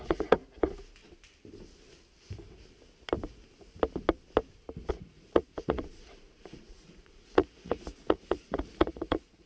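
Irregular footsteps on the bare hard floors and stairs of an empty house: sharp knocks and scuffs, some in quick clusters of several a second.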